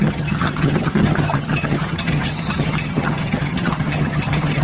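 Footsteps and a stroller's wheels crunching along a gravel trail, an uneven patter of small crunches over a low rolling rumble.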